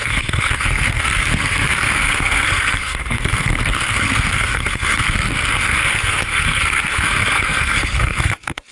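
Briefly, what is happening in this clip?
Telemark ski running fast over snow, heard from a camera mounted on the ski: a steady rushing, chattering scrape with heavy wind on the microphone.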